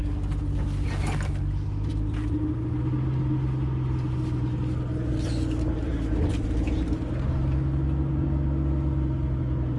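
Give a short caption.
Jeep CJ5 engine running at crawling speed, heard from the cab.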